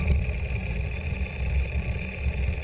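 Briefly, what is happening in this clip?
Yak-52's nine-cylinder radial engine running at low power, heard from inside the cockpit as a low rumble with a steady high whine, fading out steadily.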